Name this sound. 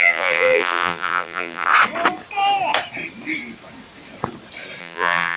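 laughter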